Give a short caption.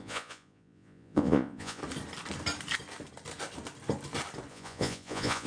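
A knife and hands working at polystyrene foam packing around a glass microwave turntable plate: repeated scrapes, rustles and sharp clicks.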